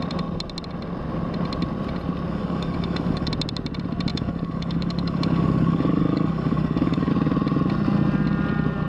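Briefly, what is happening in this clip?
Off-road motorcycle engine running under way, its note rising and falling with the throttle.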